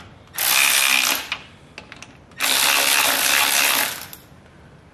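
Ratchet wrench running front cover bolts down on a Case David Brown 1394 engine, in two runs of rapid clicking, the first about a second long and the second about a second and a half.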